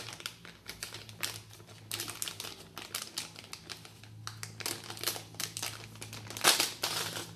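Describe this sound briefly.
Plastic packaging bag around a keyboard crinkling and crackling as it is handled and pulled open, with a few louder snaps of the plastic.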